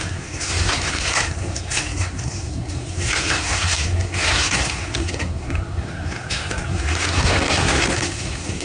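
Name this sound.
leaves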